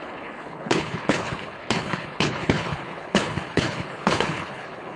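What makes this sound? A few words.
fireworks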